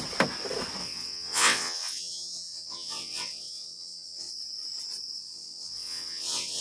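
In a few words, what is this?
insects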